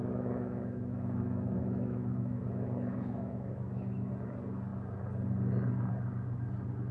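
A vehicle engine running steadily with a low, even hum that swells about five and a half seconds in.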